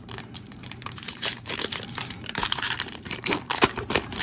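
A Pokémon booster pack's foil wrapper being torn open and crinkled in the hands: a run of crackles and rips, the loudest near the end.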